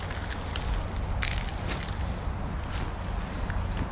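Gloved hands digging and sifting through loose potting soil on a plastic tarp, soft rustling and crunching with a few sharp ticks, over a steady low rumble.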